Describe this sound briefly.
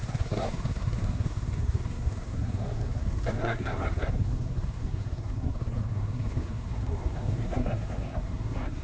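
Motorcycle engine running steadily while riding, heard from on the bike itself along with low wind and road rumble.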